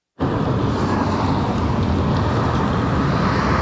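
Steady outdoor street ambience with traffic noise, an even rushing haze that cuts in after a brief moment of dead silence at the start.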